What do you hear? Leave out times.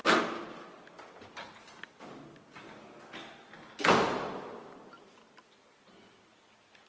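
Metal elevator gates being opened and banged shut.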